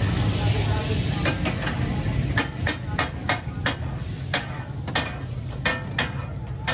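Metal ladle and spatula scraping and striking a flat iron tawa as fish is stirred and chopped on it, with frying sizzle and a steady low rumble underneath. From about a second in come sharp, irregular clanks, around a dozen of them.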